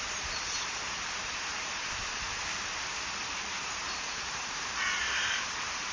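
Steady rushing background noise, with one short, harsh, caw-like bird call about four and a half seconds in.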